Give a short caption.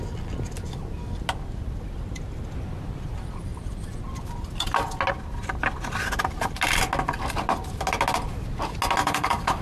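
Knocks and clatter of MDF boards being handled and fitted together.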